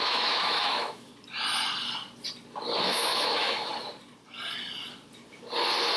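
A person blowing up a rubber balloon by mouth, over and over to stretch it: about five rushing puffs of breath and air, each under about a second long.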